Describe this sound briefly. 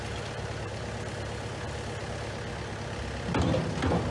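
Cat 299D2 compact track loader's diesel engine working under hydraulic load while it digs and pushes dirt.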